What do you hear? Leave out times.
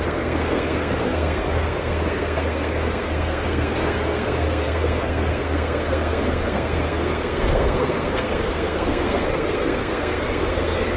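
Shallow mountain river rushing steadily over stones and boulders in a riffle.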